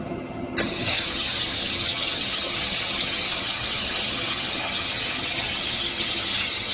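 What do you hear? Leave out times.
1500 W handheld laser welder torch welding thin stainless steel sheet.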